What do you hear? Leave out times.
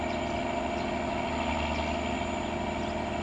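Diesel engine of a container reach stacker running steadily under load with a droning pitched hum.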